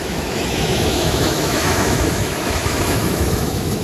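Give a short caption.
Sea waves breaking on the shore.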